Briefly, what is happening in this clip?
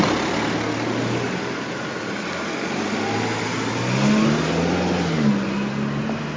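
A car driving along the street.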